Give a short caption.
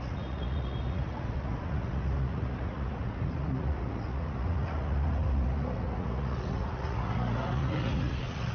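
Road traffic rumbling steadily, swelling and easing as vehicles go by.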